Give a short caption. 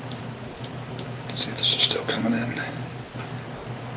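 Computer mouse and keyboard clicks, scattered and light, over a steady low electrical hum.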